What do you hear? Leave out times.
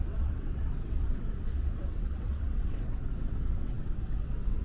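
Steady low rumble of city street traffic, with indistinct voices of passers-by.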